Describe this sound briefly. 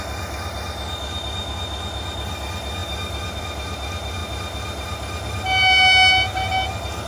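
Passenger express hauled by a diesel locomotive, approaching and passing at speed. A steady low hum comes first.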